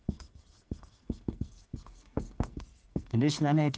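Marker pen writing on a whiteboard: a run of short, separate strokes as a line of words is written. A man's voice comes in near the end.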